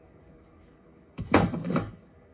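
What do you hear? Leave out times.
Hands adjusting a wooden stop block on a crosscut sled make a brief high squeak, a few light taps.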